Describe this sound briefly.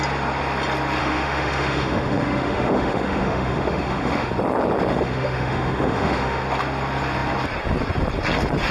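Wind buffeting the microphone and water rushing and splashing against the hulls of a small trimaran sailing through steep, choppy waves, with a few louder wave slaps.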